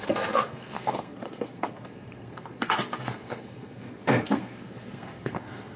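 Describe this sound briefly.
Hands handling a trading-card box and its foil-wrapped packs: scattered taps, knocks and rustling of cardboard and wrappers.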